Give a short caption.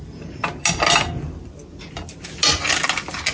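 Metal kitchen tongs clicking and crab legs knocking against a pan and a plate as they are lifted out of hot water.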